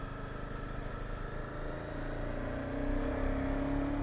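Honda CBR250 motorcycle engine running at low speed, its note rising slightly and getting a little louder in the last two seconds as it pulls along.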